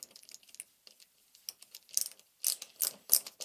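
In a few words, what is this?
ratchet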